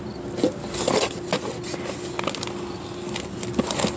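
Scattered light clicks and rustles of small objects being handled in a cardboard box: a plastic bag of items pushed aside and a hinged presentation case opened. A faint steady hum runs underneath.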